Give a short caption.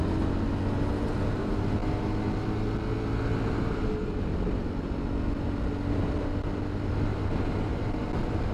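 Motorcycle engine running while riding, with a slowly drifting engine note over road noise.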